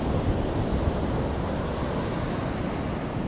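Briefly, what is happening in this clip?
Sea surf breaking and washing up a sandy beach, a steady rush with wind buffeting the microphone.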